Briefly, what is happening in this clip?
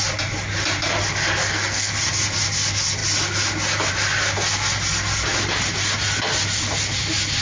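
Cloth applicator pad rubbing finishing oil into a spalted beech board in quick circular strokes.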